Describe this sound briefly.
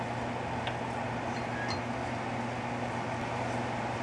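Steady fan hum with a handful of light metallic clinks from the stainless saucepan of reduced balsamic vinegar.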